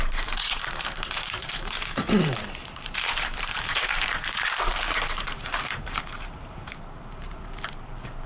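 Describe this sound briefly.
A foil trading-card pack being torn open and crinkled by hand.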